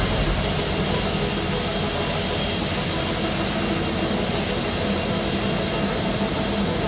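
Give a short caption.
Milwaukee Road 261, a 4-8-4 steam locomotive, passes close by hauling its excursion train.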